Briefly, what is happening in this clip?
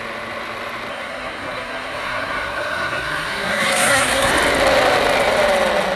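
RC car motor whining, its pitch rising and falling again and again as the car speeds up and slows down.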